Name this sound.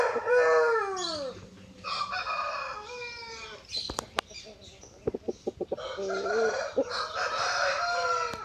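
rooster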